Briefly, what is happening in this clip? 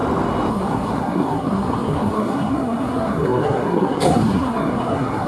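Steady low rumble of a Scania P280 fire engine's diesel running in the station bay as the bay door rises.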